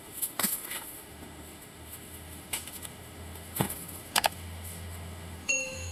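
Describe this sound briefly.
Bonsai wire and pliers clicking and snapping as branches are wired, a few sharp metallic clicks.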